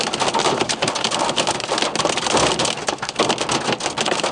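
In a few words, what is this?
hail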